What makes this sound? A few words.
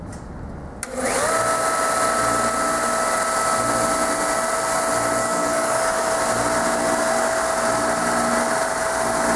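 belt sander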